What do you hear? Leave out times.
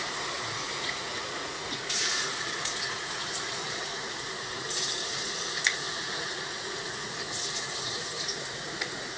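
Battered potato pieces deep-frying in hot oil: a steady sizzle with a few brief louder crackles.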